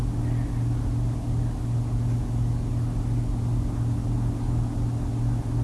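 Steady low hum with faint background hiss: quiet room tone.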